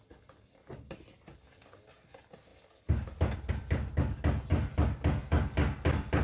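A utensil beating egg, sugar and oil batter in a bowl: a fast, even run of knocks against the bowl, about five a second, starting about two and a half seconds in, after a few faint clicks.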